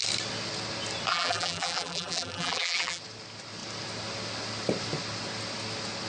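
Beads and a small glass jar clinking and rattling as they are handled, in a few short bursts, the last about three seconds in.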